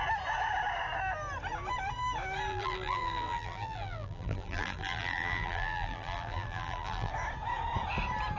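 Several gamecocks crowing, their calls overlapping one after another, with some clucking, over a steady low background rumble.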